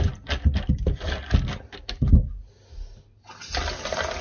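Kibble clicking and rattling as a hand stirs it in a metal bowl, then, after a short pause, tap water running into the bowl in a stainless steel sink.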